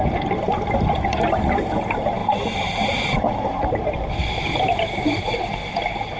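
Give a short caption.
A scuba diver's breathing heard underwater: steady muffled water noise.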